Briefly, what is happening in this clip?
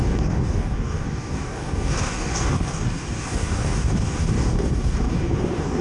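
Wind buffeting the microphone of a camera moving at cycling race speed: a loud, uneven low rumble that keeps going and rises and falls in gusts.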